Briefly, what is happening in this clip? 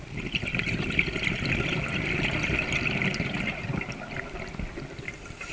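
A scuba diver's breathing on an open-circuit regulator, faint.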